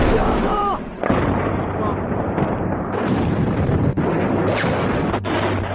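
Barrel bomb explosion: a loud blast right at the start, then a continuous rumble broken by several sharp cracks. Shouting voices can be heard in the first second.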